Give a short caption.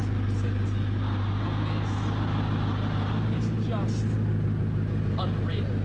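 Bugatti Chiron's quad-turbocharged 8.0-litre W16 engine idling with a steady low drone, heard from the driver's seat.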